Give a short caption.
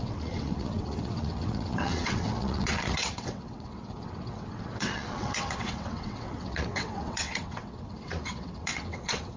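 Hand tools and metal fittings clicking and clinking in scattered sharp knocks as a pressure gauge is worked loose from an air compressor's pressure switch block held in a vise.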